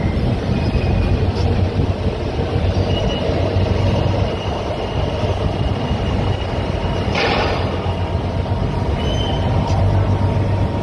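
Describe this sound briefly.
Steady low rumble of city and harbour-side traffic noise.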